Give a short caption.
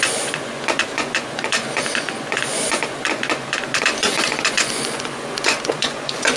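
Small metal tools and hardware clicking and tapping as a wrench turns nuts onto bolts through an aluminium panel.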